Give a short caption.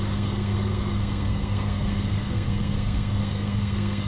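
Hot-air gun blowing steadily onto a circuit board to heat and desolder capacitors: an even blowing noise with a constant low hum.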